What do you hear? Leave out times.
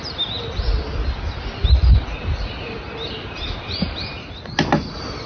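Small birds chirping and twittering outdoors in short, high calls.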